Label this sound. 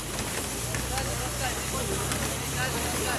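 shouting players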